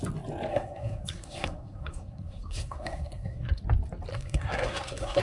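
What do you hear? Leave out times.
Water dripping and splashing as a gill net is hauled in over the side of a small boat and fish are worked out of the mesh, with many light clicks and knocks of hands and net on the hull.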